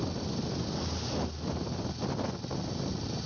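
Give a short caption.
Motorcycle tricycle's engine running steadily while under way, heard from inside the sidecar, with a constant hiss of wind and road.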